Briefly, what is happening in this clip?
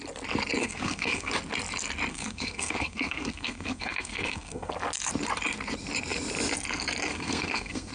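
Close-miked eating of sauced boneless fried chicken with stir-fried ramen noodles.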